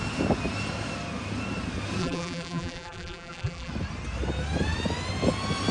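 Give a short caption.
XCMG motor grader's diesel engine working.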